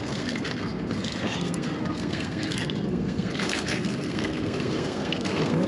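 Steady wash of water lapping and wind noise around the dock, with scattered light clicks and rustles from handling a fishing rod, spinning reel and tackle. A brief louder sound comes near the end.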